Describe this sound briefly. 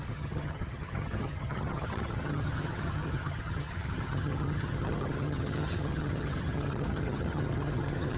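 Wind rushing over the microphone of a camera held out of a moving car on a beach, over the car's engine running.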